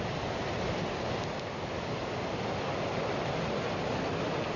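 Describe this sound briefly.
Small waves breaking and washing up on a sandy beach, a steady surf wash, with wind buffeting the microphone in low rumbles.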